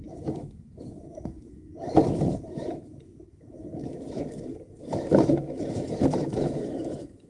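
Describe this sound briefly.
Axial SCX10 1/10-scale RC crawler's electric motor and geared drivetrain whirring in stop-and-go bursts as it climbs, cutting out briefly several times between throttle pulls.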